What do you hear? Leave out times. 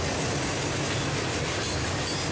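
Freight cars of a long mixed freight train rolling past close by.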